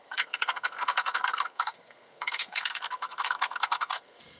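Quick, irregular clicking and light rattling as a screwdriver works at the plastic case of a Tandy 1000 to free it, in two runs with a short pause in between.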